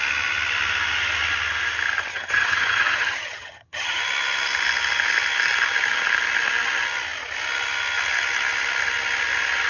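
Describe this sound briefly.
Small electric mini chainsaw running and cutting into a cedar stump with a steady whine.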